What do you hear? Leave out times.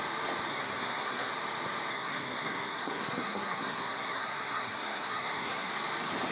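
Komatsu 895 forwarder's diesel engine running steadily while its hydraulic crane loads logs.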